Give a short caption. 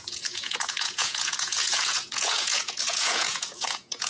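Foil baseball-card pack being torn open and crinkled by hand.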